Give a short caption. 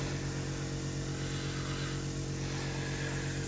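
Airbrush spraying.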